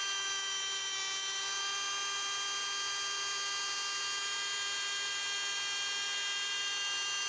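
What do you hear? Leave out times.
Kobalt KDG 124B-03 die grinder running free at high speed with no load, a steady high-pitched whine.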